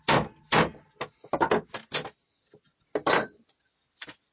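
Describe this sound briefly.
Hammer blows on a steel punch, driving a hole through a hand-saw blade laid on a steel block.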